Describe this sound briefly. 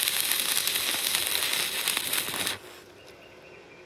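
Stick (shielded metal arc) welding with an E6013 electrode on steel rebar: the arc sizzles steadily.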